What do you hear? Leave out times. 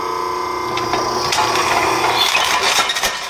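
Home-built power hammer: a steady motor hum.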